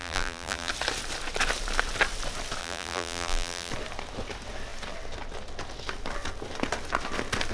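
Garden hose spray hissing and pattering onto a foal and the gravel around it, with crunching of hooves shifting on gravel.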